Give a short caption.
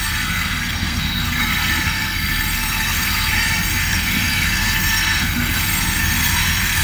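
CSX's new EMD ST70AH (SD70ACe-T4) Tier 4 diesel locomotives approaching with a freight train, their engines' low drone growing steadily louder. A high steady squeal from the wheels rises with it.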